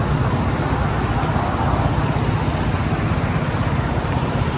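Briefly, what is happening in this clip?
Steady city road traffic.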